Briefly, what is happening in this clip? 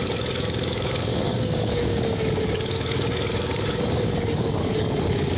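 Mini bike's small engine running under way, its pitch rising and falling with the throttle.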